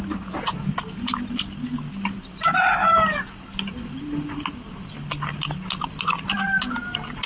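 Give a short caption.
Scattered sharp clicks and crunches of people eating fried chicken.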